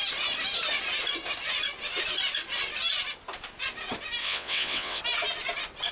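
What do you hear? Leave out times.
A shed full of caged finches calling together: a dense, continuous chatter of short, high chirps, with occasional brief flutters and clicks from birds moving in the cages.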